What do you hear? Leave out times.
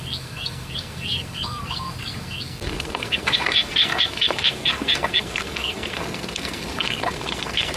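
A flock of ducklings peeping, with quick runs of high, rapid peeps.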